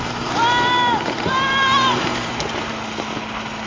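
Snowmobile engine revved twice, each rev a short high whine of about half a second that rises, holds and drops, over a steady low engine hum.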